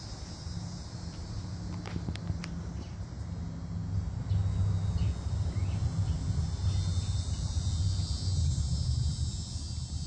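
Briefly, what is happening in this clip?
A steady, high-pitched chorus of insects, over a constant low rumble.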